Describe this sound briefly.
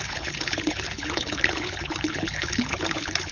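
Steady trickling and splashing of water in a koi pond, with a steady low hum beneath it.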